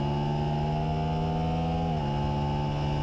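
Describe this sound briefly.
Suzuki SV650 90-degree V-twin race bike engine heard onboard at speed.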